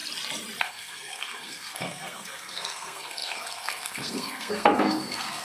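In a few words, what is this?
frying food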